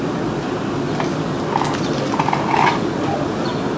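Handling noise: a few light clicks and taps as a small plastic parts bag and a boxed power supply are handled, over a steady low hiss.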